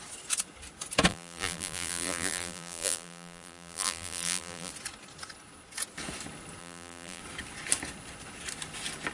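Adhesive covering tape being pressed and smoothed onto a foam model-plane fuselage and cut with scissors: a run of rustles, crinkles and sharp little clicks.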